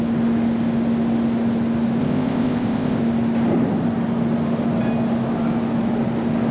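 Steady machine hum holding one low pitch over the even background noise of a factory floor, with a faint knock about three and a half seconds in.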